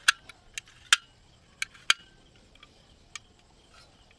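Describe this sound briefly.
Scattered sharp clicks and light clinks, as of small hard objects being handled, with some water sounds.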